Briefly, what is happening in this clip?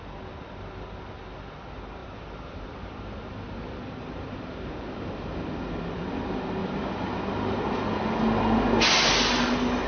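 Electric multiple unit passing close by, its motor whine rising slowly in pitch as it speeds up.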